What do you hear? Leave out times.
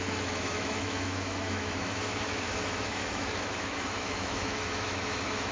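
Tracked excavator's diesel engine running steadily: an unchanging drone under an even hiss.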